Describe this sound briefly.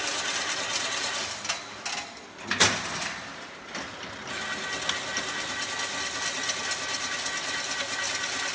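LW 25/80 fully automatic chain link fence machine running, a steady mechanical whirr with a high hum as it twists wire into a spiral.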